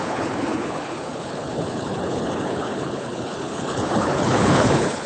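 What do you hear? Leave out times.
Ocean surf on a sandy beach.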